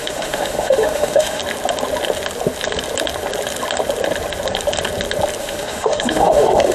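Underwater water noise heard by a submerged camera: a steady, muffled wash with many scattered sharp clicks. A louder bubbling burble comes about five and a half seconds in and again near the end.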